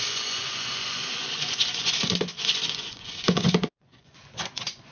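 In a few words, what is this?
pouring beads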